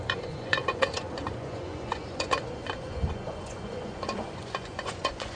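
Scattered small clicks and taps as hands handle the steel parts of a dynamic cone penetrometer at the anvil and sliding attachment, with a soft low thump about three seconds in.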